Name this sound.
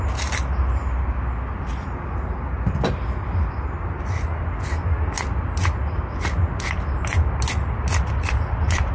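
rooster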